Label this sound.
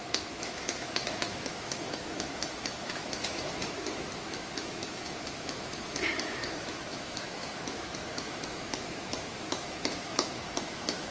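glitter shaker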